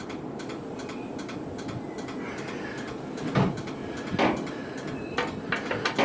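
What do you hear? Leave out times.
Hand tools knocking and clinking against metal during repair work on an old tiller.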